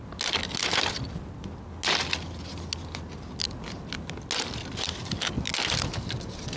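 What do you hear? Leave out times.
Loose gravel stones and dry plant stems handled by hand: scattered sharp clicks, knocks and crackles at an irregular pace, with quiet gaps between them.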